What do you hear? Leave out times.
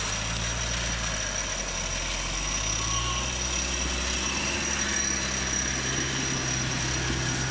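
Off-road 4x4 engine running at low revs, its pitch stepping up and down a few times.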